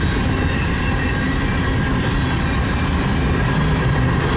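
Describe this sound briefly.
Empty coal cars of a Union Pacific freight train passing at speed: a steady, unbroken rumble of steel wheels on rail, with thin high ringing tones above it.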